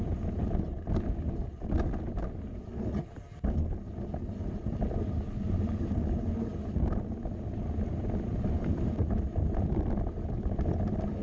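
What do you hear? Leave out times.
Wind buffeting the microphone of a mountain bike's ride camera, over the rumble of knobby tyres rolling across gravel and rock, with frequent short rattles and knocks from the bike on the rough trail.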